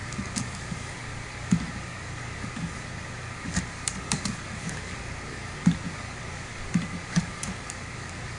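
Typing on a computer keyboard: irregular, scattered key clicks over a faint steady low hum.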